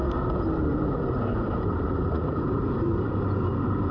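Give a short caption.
Non-wing micro sprint car engine racing on a dirt track. Its pitch rises and falls several times as the throttle is lifted and reapplied through the turns, over a steady loud rumble.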